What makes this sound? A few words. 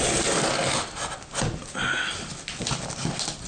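cardboard box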